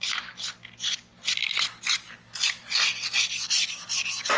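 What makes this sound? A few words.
scrubbing brush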